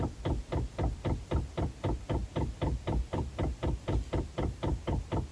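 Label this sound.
fuel pump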